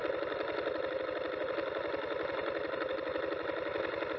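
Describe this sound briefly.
Motorcycle engine idling steadily with a fast, even beat while the bike stands still.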